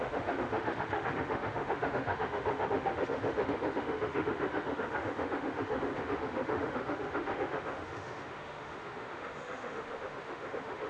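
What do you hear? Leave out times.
LMS Royal Scot class No. 46100, a three-cylinder 4-6-0 steam locomotive, working a train up a climb with a rapid, steady exhaust beat.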